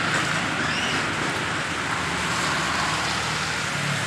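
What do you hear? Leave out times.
Road traffic passing on rain-wet asphalt: engines and the hiss of tyres on the wet road over steady rain noise.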